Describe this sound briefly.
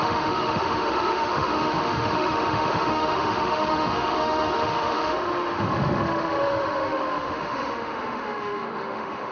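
Sur-Ron X electric dirt bike cruising at speed: a steady motor and drivetrain whine over road and wind noise.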